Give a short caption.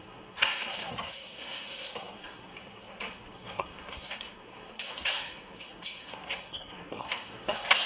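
A cordless screwdriver running in a few short bursts while a photocopier's side cover is unscrewed, with scattered clicks and knocks of the plastic cover panels being handled.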